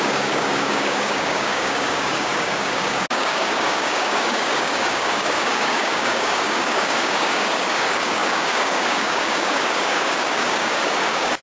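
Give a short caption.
Shallow rocky creek rushing over stones.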